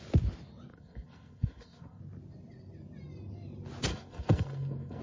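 Four dull thumps and knocks as a small dog roughhouses with a plush toy hamster right against the microphone. The first, just after the start, and the last, near the end, are the loudest.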